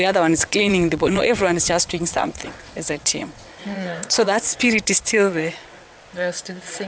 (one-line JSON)
{"title": "Office of Basilwizi Trust, Binga, Zimbabwe - Abbigal tells about BaTonga women...", "date": "2012-11-09 12:25:00", "description": "We are sitting with Abbigal Muleya outside Basilwizi Trust’s Office in Binga, some voices from people working inside, and a herd of cows passing… the midday breeze is a pleasant cooling, unfortunately though it occasionally catches the mic…\nAbbigal describes for listeners the spirit of unity and the concept of team-working among the BaTonga women she is working with, be it in pursuing traditional women’s craft like basket-weaving, or recently in an all-women fishery project. Abbigal is one of the founder members of ZUBO Trust, an organization aiming to enable women to realize, enhance and maximize their social, economic and political potential as citizens of Zimbabwe.", "latitude": "-17.62", "longitude": "27.34", "altitude": "621", "timezone": "Africa/Harare"}